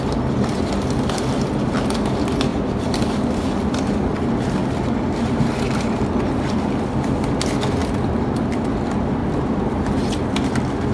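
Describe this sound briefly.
Strips of palm leaf rustling and crackling as they are woven by hand, with small scattered clicks over a steady low hum.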